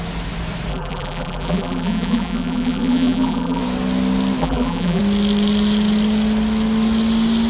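A motor running with a steady low hum that steps up in pitch about 1.5 s in, dips sharply and recovers about 4.5 s in, then holds steady.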